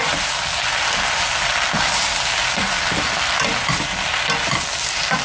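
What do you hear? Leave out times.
Sliced shiitake mushrooms and onion sizzling in oil in a nonstick frying pan as they are stir-fried, with irregular clacks of a wooden spatula and chopsticks against the pan.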